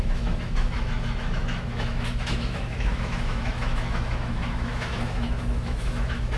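A machine running steadily, with an even low hum and a light rattling clatter over it.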